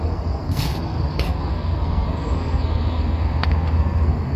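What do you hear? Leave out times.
Insects in a summer meadow chirping steadily in a high, continuous buzz over a low rumble.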